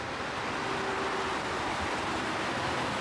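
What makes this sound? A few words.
wind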